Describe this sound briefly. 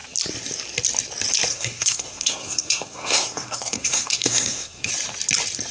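Close-miked eating of curry and rice by hand: chewing with many sharp, irregular mouth smacks and clicks, and the soft sound of fingers gathering rice on a ceramic plate.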